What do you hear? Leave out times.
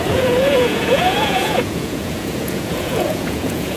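Electric motor and drivetrain of a Traxxas TRX-4 Defender RC crawler whining, the pitch rising and falling with the throttle over a steady hiss.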